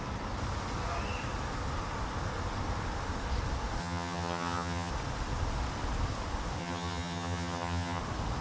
Tempelhofer Feld, Berlin, Deutschland - early evening ambience, at the poplar trees
place revisited in August
(Sony PCM D50, Primo EM172)
Berlin, Germany, 7 August 2017